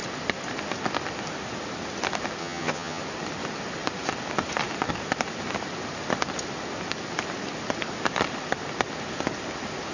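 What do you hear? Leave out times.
Rain falling steadily, with many separate drops ticking sharply and irregularly on nearby surfaces.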